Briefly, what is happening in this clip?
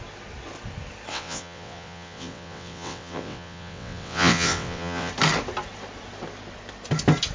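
Scattered clicks and light knocks.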